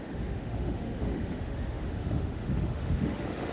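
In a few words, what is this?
street traffic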